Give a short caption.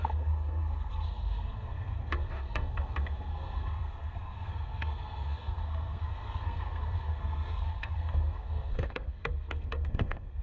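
Airflow rushing over the microphone of a camera mounted on a hang glider's wing in low flight, with a steady low rumble.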